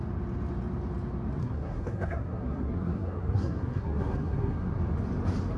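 Inside a moving city bus: steady low engine and road rumble.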